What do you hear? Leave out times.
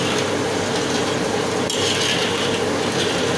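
Steady sizzling hiss of cooking in a steel wok on a lit stove, with a metal ladle scraping against the wok a few times.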